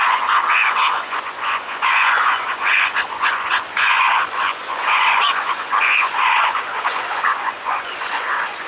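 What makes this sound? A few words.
flamingo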